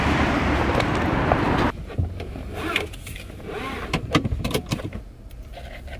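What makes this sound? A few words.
handling noise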